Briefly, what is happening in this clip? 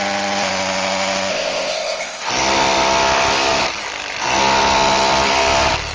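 Handheld electric power tool cutting out rotten wood at the base of an old timber-frame post.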